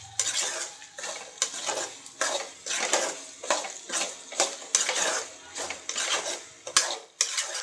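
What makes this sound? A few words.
ladle and pan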